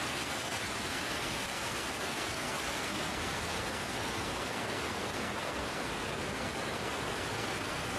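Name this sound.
river rapids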